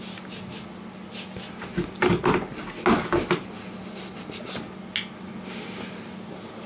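A kitten's paws scrabbling and tapping in play, a cluster of sharp scratchy knocks about two to three and a half seconds in, over a faint steady hum.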